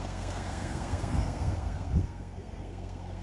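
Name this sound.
sea waves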